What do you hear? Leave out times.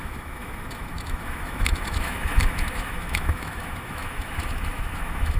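Mountain bike riding down a dirt singletrack, heard from a helmet-mounted camera: tyres rolling over dirt and leaves with wind rumble on the microphone, and scattered sharp knocks and rattles from the bike over bumps.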